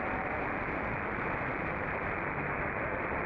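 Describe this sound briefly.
Shortwave static from an SDR receiver in synchronous AM mode on a weak 6205 kHz signal: a steady hiss cut off above about 2.5 kHz by the receiver's filter, with only faint snatches of the station's audio buried in it.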